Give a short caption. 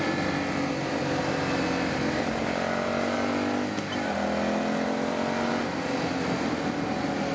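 Motorcycle engine running under way.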